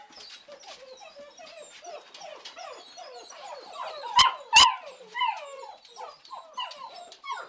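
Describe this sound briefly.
A litter of Irish wolfhound puppies whining and yipping over one another, hungry and waiting to be fed.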